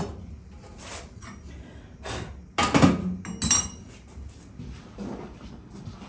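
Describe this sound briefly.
Metal clinks and clanks of a samovar's firebox and its metal chimney pipe being handled and fitted together.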